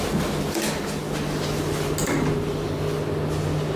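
Door clunks and clatter on a 1974 DEVE hydraulic elevator, two sharp knocks standing out, one just under a second in and one a little past two seconds in, over a steady low hum from the elevator machinery.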